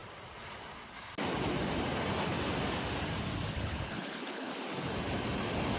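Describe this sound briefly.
Steady rush of surf and wind, with wind rumbling on the microphone.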